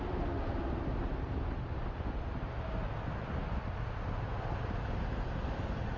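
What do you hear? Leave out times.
Motorcycle riding at highway speed: steady wind rushing over the microphone, mixed with engine and road noise.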